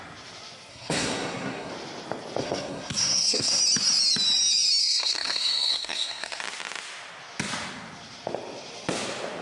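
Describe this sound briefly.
Consumer aerial fireworks going off.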